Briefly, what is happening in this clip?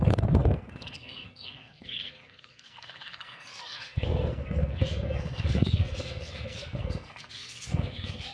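A flock of budgerigars chirping and chattering in a wire cage, with many short overlapping calls.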